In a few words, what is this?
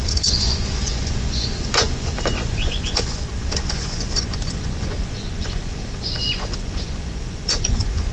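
pipe handling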